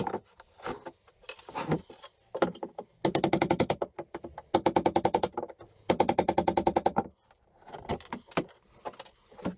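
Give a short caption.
A claw hammer rapidly tapping a steel nail puller in short, repeated bursts of metal-on-metal strikes, driving its claws under nail heads in pallet boards, with scattered clicks and knocks between.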